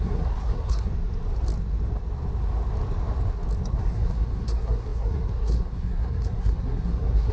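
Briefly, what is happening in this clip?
Wind rushing over a GoPro's microphone on a bicycle at race speed: a loud, steady low rumble. Scattered sharp clicks and rattles run through it.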